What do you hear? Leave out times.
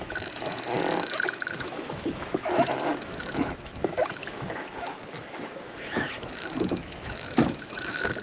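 Spinning reel working during the fight with a big black drum, in two stretches of rapid clicking buzz, over wind on the microphone and water against the boat's hull.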